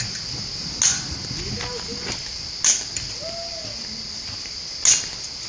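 Three sharp clicks, roughly two seconds apart, of snippers cutting zip ties on a wire-panel dog trap, over a steady chorus of crickets.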